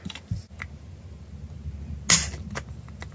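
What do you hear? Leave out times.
Metal wheel axles of a TootsieToy Ford Bronco snapping into the axle mounts of its plastic interior piece.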